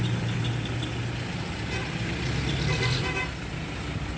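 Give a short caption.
Road traffic.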